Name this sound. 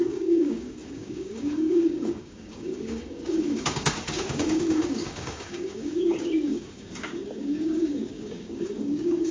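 pigeon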